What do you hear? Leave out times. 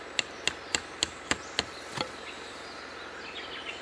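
Birds chirping throughout.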